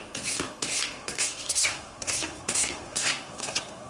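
A deck of cards being shuffled by hand: a quick run of short swishes and flicks, about four a second.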